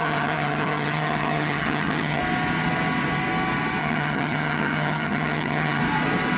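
Michelangelo electric meat grinder running steadily with a humming whine as it grinds cooked split peas into strands.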